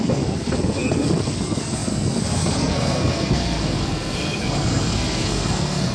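Steady outdoor street noise, heavy in the low end, with wind on the microphone. A couple of faint short high tones sound about half a second in and near the middle.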